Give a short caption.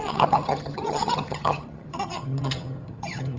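Infant laughing and squealing in short, high, rising-and-falling notes.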